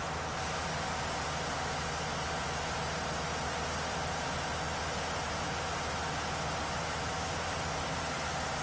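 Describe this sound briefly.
Caterpillar 988H wheel loader's C18 diesel engine running loud and steady at close range.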